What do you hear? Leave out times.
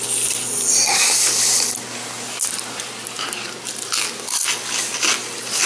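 A person biting into and chewing a piece of battered fried fish.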